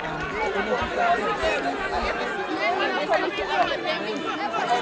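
Several people's voices talking over one another in steady, overlapping chatter, as from spectators grouped near the microphone.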